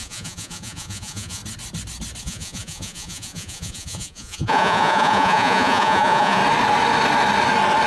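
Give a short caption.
Pocket knife handle scales rubbed back and forth by hand on sandpaper, fast even scraping strokes with a few short pauses.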